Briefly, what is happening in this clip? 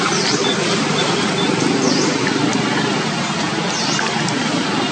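Outdoor ambience.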